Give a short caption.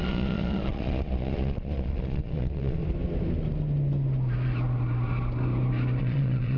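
Mitsubishi Lancer Evolution VIII's turbocharged four-cylinder engine heard from inside the cabin under hard track driving.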